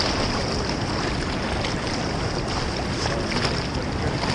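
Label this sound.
river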